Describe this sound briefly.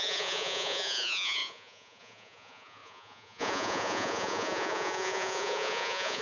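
Fox-body Mustang drag car's engine revving through a burnout, the pitch swinging up and down with the rear tyres spinning.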